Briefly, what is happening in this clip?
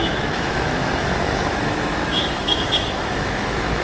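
Road traffic.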